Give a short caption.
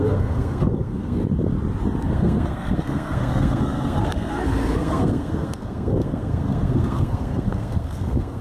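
Wind buffeting the microphone of a camera riding on a moving bicycle: a steady low rumble that rises and falls with the airflow.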